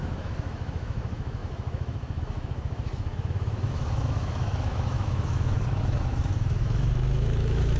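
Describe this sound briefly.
Motorcycle engine running during a ride in city traffic, with steady road noise.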